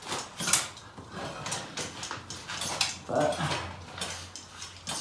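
Rabaconda tire-changer arm levering a dirt bike tire's bead around the rim: a run of sharp metal clicks and rubber scrapes and knocks from the tool and tire stand.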